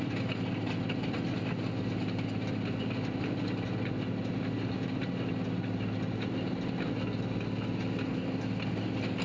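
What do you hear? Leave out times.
Tractor engine running at a steady speed while towing a hay wheel rake, heard close up from a camera mounted on the tractor.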